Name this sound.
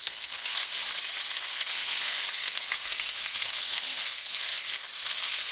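frying garlic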